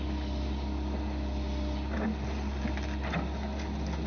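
Komatsu crawler excavator's diesel engine running steadily under load, with a few short cracks and knocks about two and three seconds in as the bucket tears at a bamboo root clump.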